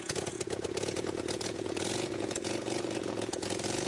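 Vintage Harley-Davidson board-track racer's V-twin engine running on its stand with no exhaust pipes, firing straight out of the open exhaust ports in sharp, uneven beats.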